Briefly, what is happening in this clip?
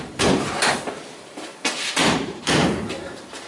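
A 1973 VW bay-window bus being shoved by hand as it sits on jack stands, its body rocking and giving a run of sharp clunks and knocks, about six, some in quick pairs. The shaking is a check that the bus is stable and safe to work under.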